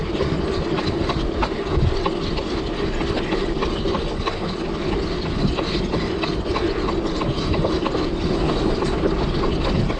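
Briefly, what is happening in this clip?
Mountain bike riding along a dirt trail: steady tyre and ride noise dense with rattling and fast ticking from the chain, frame and freewheel ratchet.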